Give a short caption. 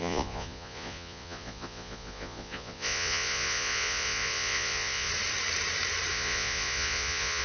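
Pork neck steaks sizzling on a hot grill pan, along with sausages and vegetables.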